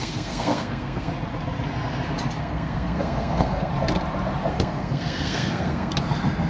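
Steady low room hum of a shop, with a few light clicks and short rustles of plastic toy packaging being handled.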